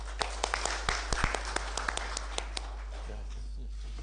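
Brief, scattered applause from a small audience: a loose run of sharp claps that thins out and stops about three seconds in.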